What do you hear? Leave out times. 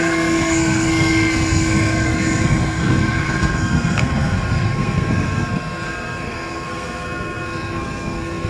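Super Dimona 2400 RC model airplane flying overhead, its motor and propeller droning steadily.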